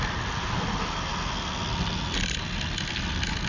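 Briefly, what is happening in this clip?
Wind rushing over the camera microphone with tyre noise from a bicycle descending a paved mountain road at speed.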